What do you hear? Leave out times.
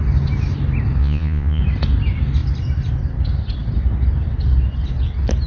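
A steady low rumble with faint, scattered bird chirps above it, and two faint clicks.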